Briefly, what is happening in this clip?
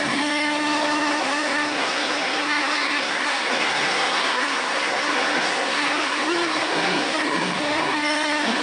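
Vacuum machine running steadily through the brick-wall desalination work, an even rushing hiss with a constant hum under it.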